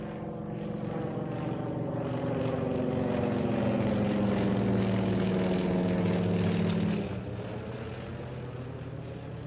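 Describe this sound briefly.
Yak-52's nine-cylinder radial engine running hard as the plane flies over. It grows louder.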